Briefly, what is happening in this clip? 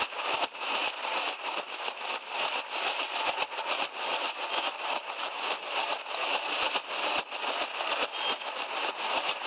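Nashik dhol troupe drumming: many large dhol drums and smaller high-pitched drums beaten hard in a fast, unbroken rhythm.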